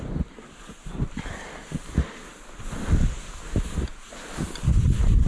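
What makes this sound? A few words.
skis in snow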